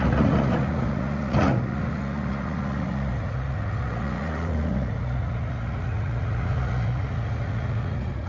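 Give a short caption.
John Deere 410B backhoe loader's diesel engine idling steadily.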